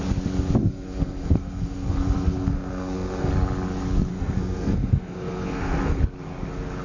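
Helicopter passing unseen overhead: a steady, droning engine-and-rotor hum over a fluttering low rumble, with wind on the microphone. The sound cuts out abruptly for a moment near the end.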